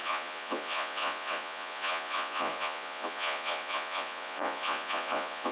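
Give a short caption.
Santoku kitchen knife mincing onion on a wooden cutting board.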